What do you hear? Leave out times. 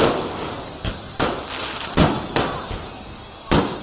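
Fireworks display: about a dozen sharp bangs from aerial shells bursting at irregular intervals, each trailing off briefly.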